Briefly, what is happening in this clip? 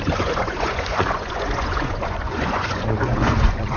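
Wind buffeting the microphone, with scattered knocks and bumps of the kayak and its gear being handled.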